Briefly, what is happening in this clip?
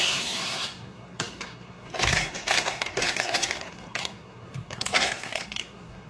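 Cordless drill-driver running in spurts, its pitch rising and falling with the trigger as it drives screws into a wooden box.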